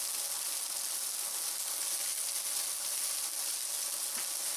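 Asparagus, bacon and onion sizzling steadily in bacon fat in a frying pan while being stirred with a silicone spatula.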